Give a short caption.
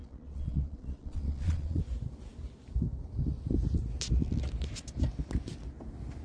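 Footsteps and small clicks of a handheld phone being carried around a parked car.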